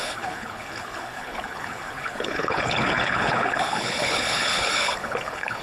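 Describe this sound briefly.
A scuba diver breathing underwater through a regulator: a hissing inhale.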